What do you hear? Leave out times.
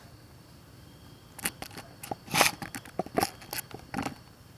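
Close handling noise on the camera.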